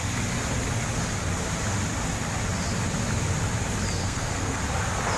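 Garden pond fountain jets spraying and splashing back into the water as a steady hiss over a low rumble, with faint short high chirps repeating about once a second.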